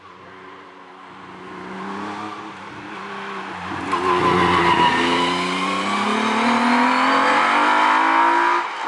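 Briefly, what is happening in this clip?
Single-seater hill-climb racing cars at full throttle.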